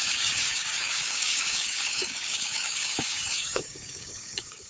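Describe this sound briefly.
Fish roe adobo sizzling and crackling as it fries in a frying pan.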